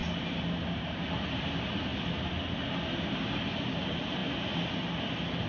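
CSX freight train's enclosed autorack cars rolling past: a loud, steady rumble and rush of steel wheels on the rails.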